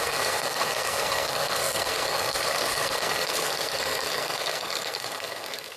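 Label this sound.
stream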